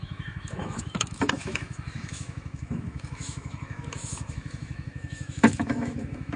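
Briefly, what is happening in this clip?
A small engine running steadily with a fast low putter, under sharp knocks and clatter from a plastic bowl and tub being handled on a wooden boat deck.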